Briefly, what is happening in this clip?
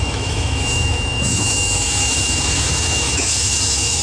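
New World First Bus double-decker no. 6017 under way, heard from the upper deck: a steady low engine and road rumble.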